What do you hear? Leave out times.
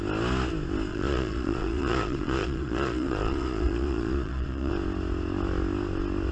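Polaris Sportsman XP 1000 ATV engine under way, revving up and down over and over with frequent clattering knocks and a heavy low rumble.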